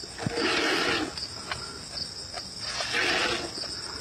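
A cow being milked by hand into a steel pot, with a soft rushing sound about every two seconds, over steady cricket chirping.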